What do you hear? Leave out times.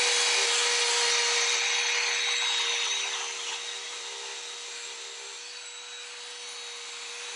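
Dremel rotary tool spinning up to a steady high whine and smoothing the edge of a hand-hole cut in a starboard (HDPE plastic) plate.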